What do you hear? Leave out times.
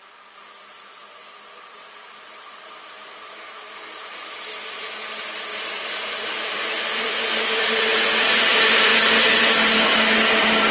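Passenger train hauled by an EP07 electric locomotive approaching and passing through.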